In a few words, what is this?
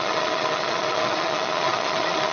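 outboard motor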